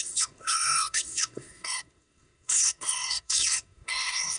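Squeaky toy eggs squeezed by hand: a quick series of high squeaks, some held steady and some falling in pitch, with a short break about two seconds in.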